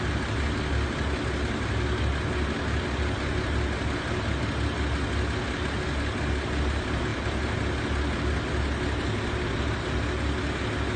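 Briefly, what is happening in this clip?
KiHa 75 diesel railcar's engine idling steadily, a low, even hum with no change in speed.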